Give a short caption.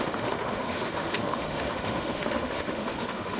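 Pinakbet stew simmering in a wok: a steady bubbling with many small pops, over a faint steady hum.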